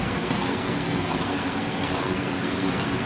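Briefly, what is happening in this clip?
Computer keyboard keys pressed in scattered, irregular clicks over the steady hum of a running desktop PC.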